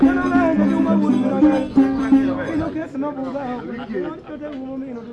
Yusef Ugutu plays the netiti at Kisumu Airport. Kenya, Kisumu, netiti, Ugutu, Siaya, Africa, Kenya
Kisumu, Kenya